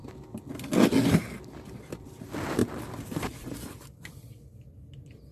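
Utility knife blade slicing through duct tape on a cardboard box seam, a short loud scraping rip about a second in. Then a rougher stretch of cardboard scraping and rustling with small clicks as the box flaps are pulled open, and a few faint clicks near the end.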